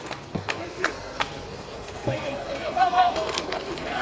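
Slowpitch softball bat striking the ball with a sharp crack at the start, followed by a few lighter clicks. Players and spectators shout and call out from about three seconds in.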